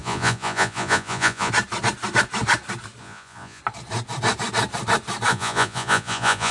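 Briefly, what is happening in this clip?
Coping saw cutting through scrap wood by hand, with steady back-and-forth strokes of the thin blade rasping through the board along a line of pre-drilled holes.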